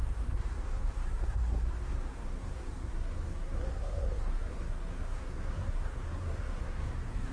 Atmosphere of a garden, Saint-Girons, France - Garden of an old house, St GIRONS, FRANCE.
Quiet atmosphere in the garden of an old house, in 6 avenue Galliéni, St Girons, France. Birds, and cars far away.